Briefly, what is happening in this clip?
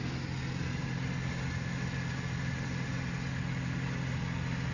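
ULPower UL350iSA 130 hp flat-four aero engine and propeller running steadily at cruise power, about 2,600 rpm, heard inside the cockpit as an even drone with a steady hiss over it.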